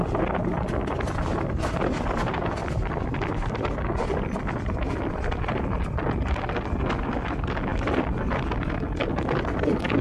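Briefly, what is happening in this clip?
Wind rushing over the microphone of a camera on a moving motorcycle, with engine and road noise beneath it.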